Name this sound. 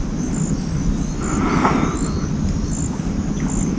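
insect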